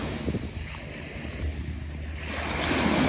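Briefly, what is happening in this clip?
Small waves breaking and washing up onto a sandy beach.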